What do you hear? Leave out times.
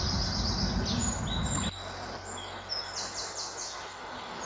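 Songbirds singing faintly in the trees around the lake: repeated high trills and chirps.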